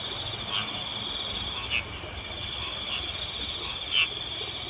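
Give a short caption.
A chorus of crickets trilling steadily at a high pitch.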